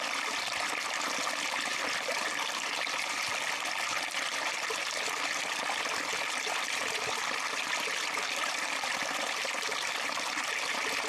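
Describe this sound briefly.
Stream water spilling steadily through a narrow gap between rocks into a mosquito-net fish trap.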